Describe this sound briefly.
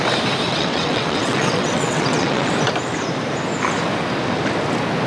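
Steady rushing of river water, with a few sharp knocks.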